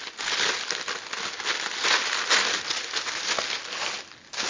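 Tissue paper rustling and crinkling as it is pulled open and handled, with a brief lull about four seconds in.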